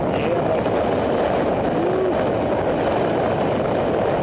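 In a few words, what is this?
wind and skis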